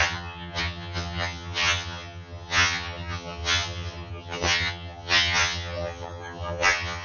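Long herdsmen's whips being cracked repeatedly, a sharp crack roughly every second, with a low rumble of wind on the microphone underneath.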